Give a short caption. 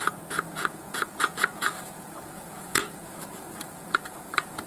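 Light clicks and ticks of a polymer pistol holster and its belt-attachment swivel being handled and turned, after a quiet start.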